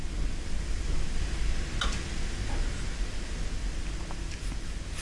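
A watercolor brush stroking wet paint on textured watercolor paper, over a steady low hum, with one sharp click about two seconds in.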